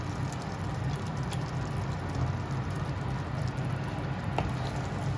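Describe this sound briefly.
Chicken pieces in masala gravy cooking in a kadai, a steady sizzle and bubble, stirred with a wooden spatula that clicks against the pan a few times.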